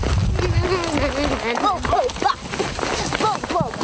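Several people's footsteps on a stony dirt path, with a low rumble in the first second.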